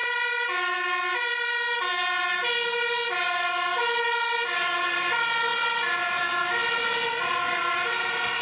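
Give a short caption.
Two-tone sirens of two Dutch fire engines on an urgent run, each stepping steadily between a high and a low note, the two sounding together out of step.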